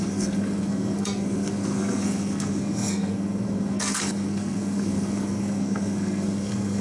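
A steady low kitchen hum under a pot of miso broth simmering with mackerel. A metal ladle clinks lightly against the aluminium pot a few times, and a sheet of kitchen paper rustles briefly a little past halfway as it is laid over the fish as a drop lid.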